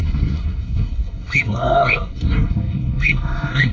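Hunting hounds yelping and baying: a run of short, high yelps, with a longer arched bay about two seconds in.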